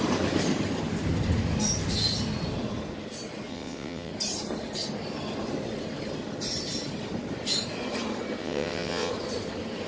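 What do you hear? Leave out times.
Intermodal freight train cars rolling past on the rail: a steady rumble and rattle of wheels on the track.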